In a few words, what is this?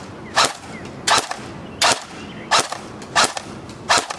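airsoft gun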